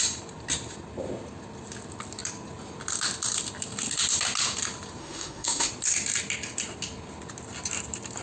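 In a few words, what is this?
hammer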